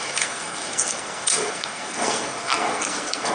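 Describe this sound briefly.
Mustard seeds popping in hot oil in a kadai, a scattering of irregular sharp little pops, with a wooden spatula stirring in the pan.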